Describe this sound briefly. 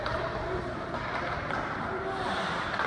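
Ice hockey game sound inside a rink: a steady wash of skating and play with faint shouting voices.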